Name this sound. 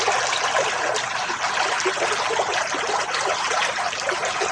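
river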